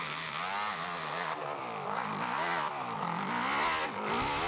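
Dirt bike engine revving hard under full throttle up a steep climb. The pitch rises and falls over and over as the throttle is worked and the rear wheel grips and spins, and it peaks about four seconds in.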